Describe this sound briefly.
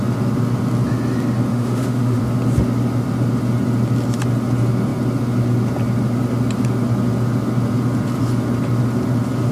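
A steady low hum, like a running fan or appliance.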